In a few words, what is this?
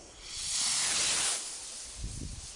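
firework rocket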